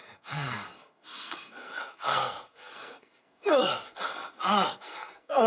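Men's heavy breathing during intimacy: quick breathy gasps about twice a second, mixed with short moans that fall in pitch. The moans grow louder in the second half.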